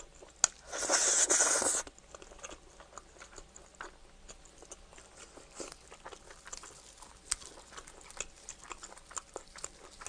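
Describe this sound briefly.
Close-up eating of sauced fried chicken: biting and chewing the crunchy coating, with small clicks and crackles as gloved hands pull the pieces apart.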